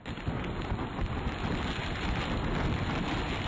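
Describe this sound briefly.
Loud, steady rush of storm wind and heavy rain.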